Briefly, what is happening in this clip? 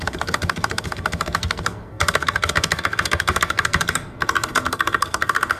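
Fast touch typing on a Royal Kludge RK71 mechanical keyboard: a quick, steady stream of key clacks with a few brief pauses.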